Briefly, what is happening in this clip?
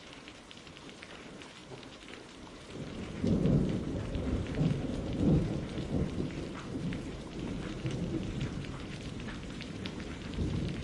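Steady rain falling during a thunderstorm.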